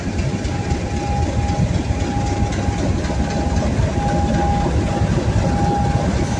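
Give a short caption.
Class 50 diesel locomotive, its English Electric 16-cylinder engine running, growing steadily louder as it rolls in and draws alongside, with a steady whine over the engine.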